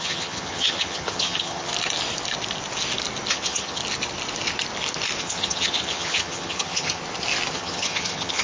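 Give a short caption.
Opossum chewing food with its mouth open.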